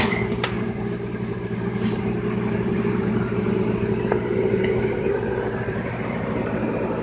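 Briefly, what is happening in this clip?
Steady droning hum of a dense mass of honeybees crowding a glass observation hive, with bees on the wing around it. A few sharp clicks break through.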